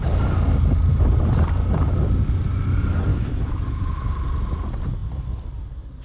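Yamaha 150 cc single-cylinder motorcycle engine running as the bike rides along a paved road. Its low steady drone grows quieter through the second half, with a small swell near the end.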